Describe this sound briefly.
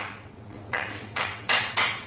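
Chalk writing on a blackboard: about nine short scratching strokes and taps of the chalk as words are written.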